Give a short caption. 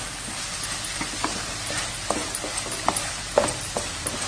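Onion, tomato and spice masala frying in a nonstick pan: a steady sizzle, broken by scattered taps and scrapes of a wooden spatula stirring it.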